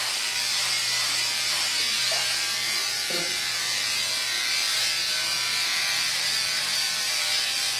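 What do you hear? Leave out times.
Corded electric shaver running with a steady, unchanging hum while held against the beard on the chin and neck.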